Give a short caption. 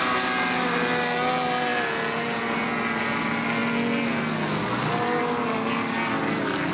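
Propeller engines of several radio-controlled 3D aerobatic model planes flying together, their pitches gliding up and down as they throttle through the manoeuvres.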